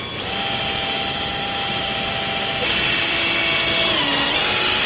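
Cordless 20-volt drill running steadily as it bores a small pivot hole straight down through a teakwood board. Its whine gets louder about halfway through, drops in pitch near the end and then cuts off.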